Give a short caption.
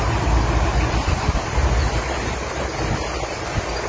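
Wind buffeting the microphone in a steady low rumble.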